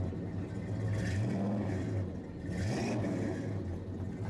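1970 Dodge Super Bee's 440 Six Pack V8 idling with a rumble at the exhaust tip. The throttle is blipped twice, about a second in and again about three seconds in, each rev rising and dropping back quickly.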